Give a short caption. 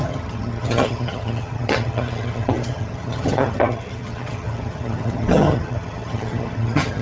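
Steady low rumble of a lit gas stove burner heating an iron kadai of oil. About eight sharp knocks and clicks of kitchen things being handled sound over it.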